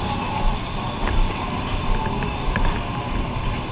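Motorcycle on the move: engine and road noise under wind buffeting the microphone in uneven low gusts, with a few faint clicks.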